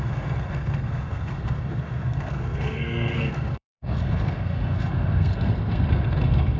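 Steady low rumble of a boat's outboard motor running at idle, with a short rising-and-falling call about two and a half seconds in. The sound drops out for an instant about three and a half seconds in.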